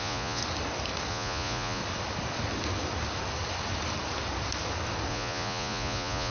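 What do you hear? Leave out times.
Wood campfire crackling, with scattered sharp pops from the burning logs, over a steady rushing river.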